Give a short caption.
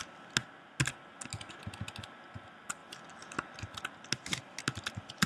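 Typing on a computer keyboard: irregular runs of quick keystrokes broken by short pauses.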